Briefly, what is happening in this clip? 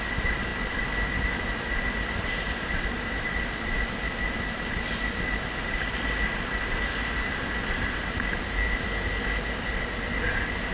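Steady low rumble of outdoor ambience and wind on the microphone of a walking, gimbal-mounted action camera, with a constant thin high whine.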